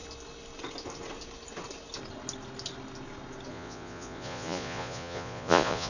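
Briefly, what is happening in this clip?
Kitchen background noise: a steady hiss and low hum.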